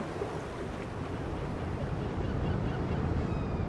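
Steady rushing wash of surf on a shore. A few faint, short, high falling chirps come in from about halfway.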